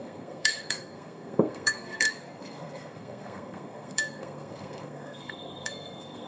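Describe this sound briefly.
A metal spoon clinking against small glass bowls as dal makhni is spooned out onto rumali roti.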